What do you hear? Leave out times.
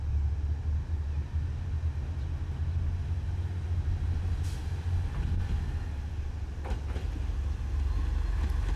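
JR West KiHa 189 series diesel multiple unit passing close by, its diesel engines droning low.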